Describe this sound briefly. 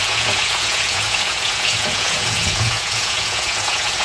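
Whole red sea bream frying in a nonstick frying pan, giving a steady sizzling hiss.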